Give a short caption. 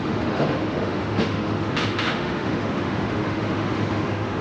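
City street traffic noise heard from a driving car: a steady wash of road and engine noise.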